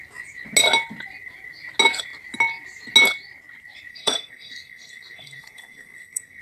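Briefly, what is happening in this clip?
Metal spoon and fork clinking and scraping against a ceramic bowl of noodles: about nine sharp clinks at uneven intervals.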